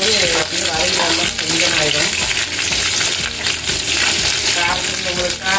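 Green chillies and curry leaves sizzling and spattering in hot oil with mustard seeds and urad dal, stirred with a wooden spatula in a metal pot.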